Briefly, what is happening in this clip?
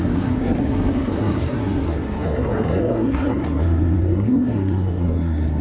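Can-Am Renegade 1000R ATV's V-twin engine, ECU-remapped and fitted with dual Two Brothers exhausts, running hard at road speed.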